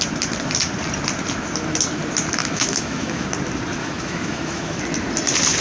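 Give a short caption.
Clear plastic saree packaging crinkling as the wrapped packets are handled.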